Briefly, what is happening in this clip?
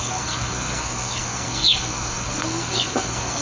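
Farmyard chickens outdoors over a steady high insect drone.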